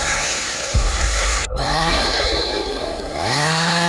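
Two-stroke petrol chainsaw engine revving up and down several times. Near the end it climbs to high revs and holds there as the chain cuts into a branch.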